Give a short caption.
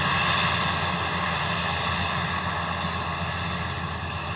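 Kubota DC-93 rice combine harvester running steadily in the distance as it cuts and threshes, a constant diesel drone that slowly fades.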